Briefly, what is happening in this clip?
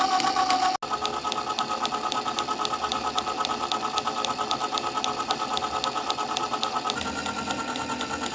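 Small DC motor whirring steadily as it drives a toy syringe-piston engine through plastic gears and a crank, with a fast, even clicking from the moving parts.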